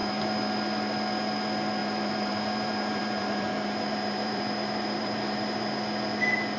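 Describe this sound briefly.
Steady electrical hum with a faint high whine.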